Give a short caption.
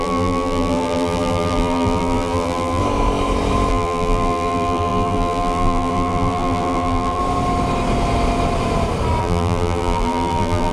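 Can-Am Renegade 1000 quad's Rotax V-twin engine running under way on a dirt road over a steady rushing noise.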